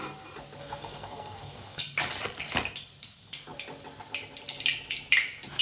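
Hot oil in a steel wok sizzling softly as fried pakoras are lifted out with a wire skimmer, with several sharp clinks of the metal skimmer and spatula against the wok, a few about one and a half to two and a half seconds in and a cluster near the end.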